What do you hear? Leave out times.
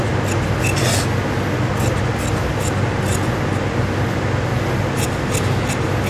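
Large tailor's shears cutting through suit-trouser cloth on a table: a run of irregular snips and blade clicks as the cut moves along the leg, over a steady low hum.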